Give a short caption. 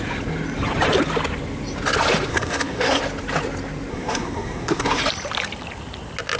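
Swimming-pool water sloshing and splashing in irregular bursts as a person wades and ducks under the surface.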